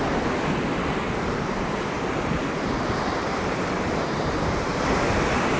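Steady rush of water from a whitewater rapid on a swollen, fast river.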